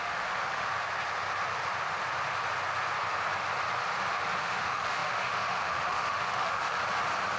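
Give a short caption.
Ford tractor's diesel engine running under load with its rotary drum mowers spinning through grass, a steady mechanical noise that grows gradually louder as the tractor and mowers pass close.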